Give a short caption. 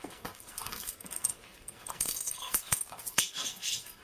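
Two dogs play-fighting mouth to mouth (bitey face).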